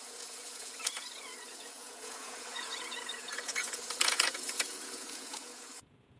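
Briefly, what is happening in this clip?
Dried mola fish sizzling as it fries in oil in a pan.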